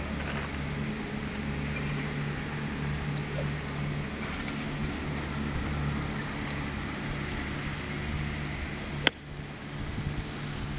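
A golf club striking a teed ball: a single sharp crack about nine seconds in. Under it runs a steady low mechanical hum.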